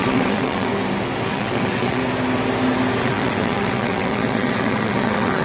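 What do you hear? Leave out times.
Steady drone of machinery running on a construction site, with a few held low tones over an even rushing noise.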